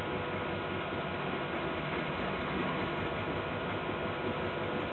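Freight hopper cars rolling slowly along the track during switching: a steady mechanical noise of wheels on rail, with no distinct bangs.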